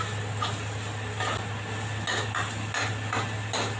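A steel ladle scraping and clinking against a steel kadai as a thick sauce-and-vegetable mixture is stirred. There are irregular sharp knocks, most of them in the second half, over a steady low hum.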